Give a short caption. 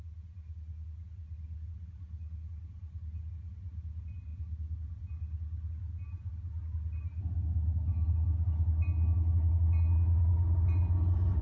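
Diesel freight train passing close by.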